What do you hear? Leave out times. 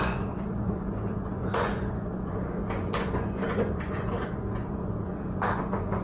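Small handling sounds as a plastic cooking-oil bottle is opened.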